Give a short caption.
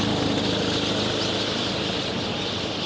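Road traffic.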